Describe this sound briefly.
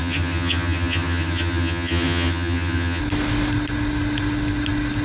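A small push button on a DIY video receiver clicked again and again to step through channels.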